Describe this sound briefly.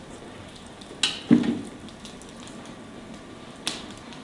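Wood fire crackling in a fireplace.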